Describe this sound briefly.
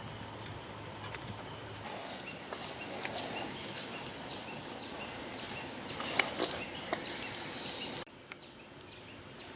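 Wood fire crackling in a Thouswinds tent stove over a steady high hiss.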